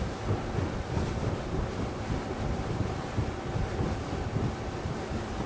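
Wind buffeting the microphone and water rushing past the hull of a center-console boat running on plane, with a steady engine drone underneath.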